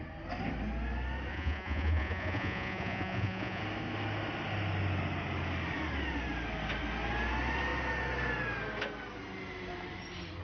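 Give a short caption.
A 2015 Autocar ACX refuse truck with a McNeilus ZR automated side-loader arm runs while the arm lifts and empties a green-waste cart and sets it back down, with several sharp clunks of cart and arm.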